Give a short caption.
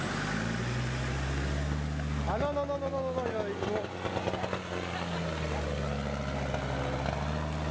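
Land Rover Defender 4x4's engine revving up and down again and again as it pushes through deep, rutted mud on a slope.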